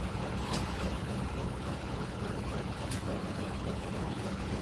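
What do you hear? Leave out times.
Automatic flatbread baking machine running with a steady low hum.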